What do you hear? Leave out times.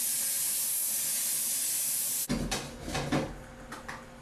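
Plasma cutter cutting aluminum sheet. Two short blasts of air hiss come first.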